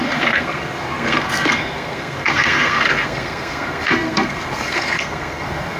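Metal ladle scraping and knocking against a metal kadhai as semolina halwa is stirred, in irregular strokes, with the sharpest knocks right at the start and about three and a half seconds in.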